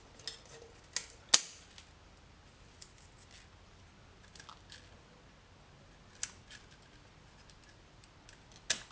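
Pruning secateurs snipping through thin green rowan twigs: a few sharp cuts, the loudest about a second in and others about six seconds in and near the end, with light handling and rustling of twigs and leaves in between.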